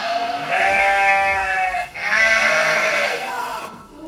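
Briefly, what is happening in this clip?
Three long, wavering, bleat-like vocal calls, one after another. The first is the loudest, and a short pause comes between each.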